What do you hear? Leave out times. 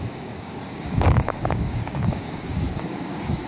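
Hurricane-force wind rushing and buffeting the microphone in gusts.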